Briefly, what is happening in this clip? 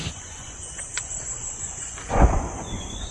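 Forest ambience during a walk with a handheld camera.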